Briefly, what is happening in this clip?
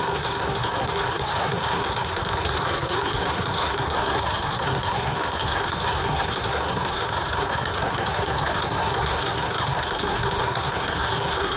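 Kokuchi KiHa 200 railcar's DMH17C straight-eight 17-litre diesel engine idling steadily, heard from inside the car through an open floor hatch.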